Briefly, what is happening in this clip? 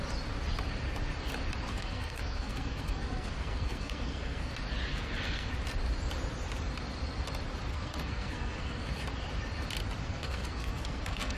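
Thin split-bamboo strips clicking and rustling as they are woven by hand, with scattered light ticks over a steady low outdoor rumble.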